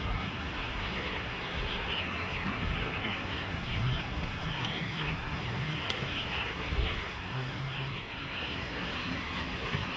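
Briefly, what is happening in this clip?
Outdoor ambience filled with a continuous chatter of many small birds chirping over a steady background hiss.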